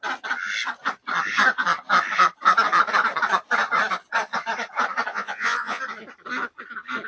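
A flock of domestic ducks quacking in a dense, continuous chatter as they come out of their coop, thinning out near the end.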